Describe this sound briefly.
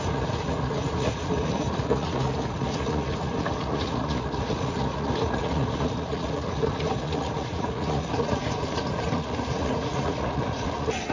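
Concrete pipe spinning machine running: the steel pipe mould turns steadily on its drive rollers with a constant mechanical hum. Scattered clicks and scrapes come through as concrete is shovelled into the open end of the mould.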